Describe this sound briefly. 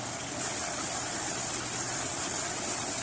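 Steady rush of water spilling into a koi pond along the foot of a rock wall.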